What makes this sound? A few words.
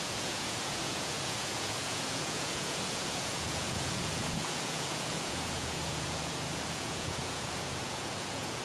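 ambient noise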